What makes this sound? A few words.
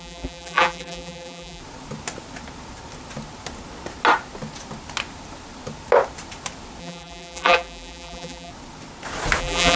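footsteps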